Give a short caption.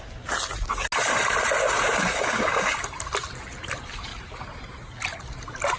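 Shallow water splashing around a wading Airedale terrier.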